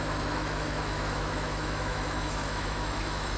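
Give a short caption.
Steady drone of the electric air-pump motors that supply oxygen to the fish tanks, a constant low hum with an even hiss and a thin high whine over it.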